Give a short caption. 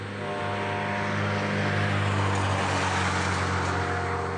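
Amtrak P42DC diesel locomotive's Nathan K5LA multi-chime horn sounding a series of blasts.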